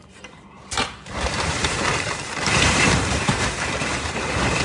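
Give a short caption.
Plastic tarp rustling and crackling as it is dragged and folded back off a snow-covered pile, in two long stretches.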